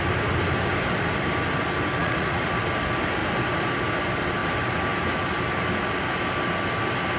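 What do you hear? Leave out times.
São Paulo Metrô Fleet J subway train running at speed through a tunnel, heard from inside the car: a loud, steady rumble of wheels on rail with a steady high whine over it.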